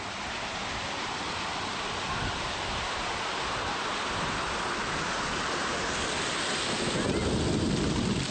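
Water rushing steadily, growing louder about six and a half seconds in as an artificial waterfall pours onto the inner tubes and splashes over the camera. Near the end a voice cries out briefly.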